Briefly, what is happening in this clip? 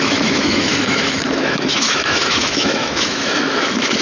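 Mountain bike riding fast down a dirt singletrack, heard from on the bike: knobby tyres rolling over dirt and leaves, with the frame and chain rattling and knocking over the bumps throughout.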